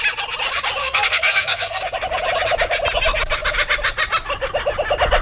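Nestlings begging at the nest with a continuous run of rapid, repeated cheeping calls, many a second, as the parent bird feeds them. A second, lower-pitched series of quick calls joins about a second in.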